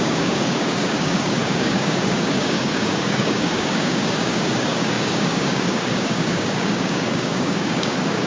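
Rain falling steadily on wet pavement and parked cars, an even, unbroken hiss.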